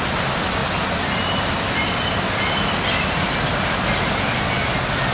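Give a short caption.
Outdoor ambience.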